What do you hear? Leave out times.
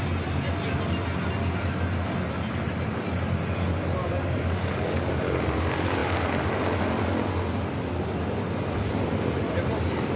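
Steady, loud fan noise from large evaporative air coolers, with faint, indistinct loudspeaker speech underneath.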